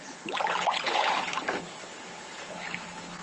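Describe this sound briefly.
Rubber hip waders wading through a shallow creek.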